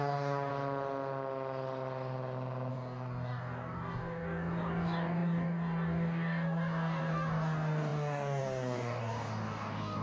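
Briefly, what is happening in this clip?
Light propeller airplane flying low past.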